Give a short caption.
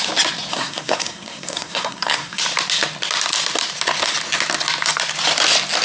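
Hands opening a cardboard box of basketball trading cards: an irregular run of small clicks, taps and light crinkles as the box and the stack of cards are handled and pulled apart.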